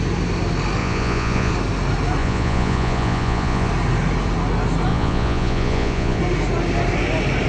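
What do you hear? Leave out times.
Busy street ambience dominated by a steady low hum of idling motor vehicles, with indistinct voices of passers-by.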